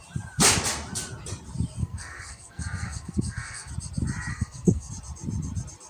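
A crow cawing four times in a row, about half a second apart, starting a couple of seconds in. A sharp burst of noise near the start is the loudest sound. Under it runs the scratch and knock of a marker pen drawing on paper.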